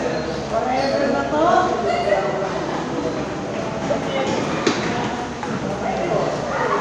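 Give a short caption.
A table tennis ball being hit in rallies: sharp, scattered clicks of the ball on paddles and table over steady background chatter of voices in a large, echoing hall.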